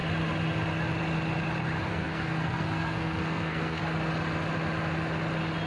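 Car engine idling with the AC compressor running, heard close up in the open engine bay: a steady drone with a constant hum that stops near the end.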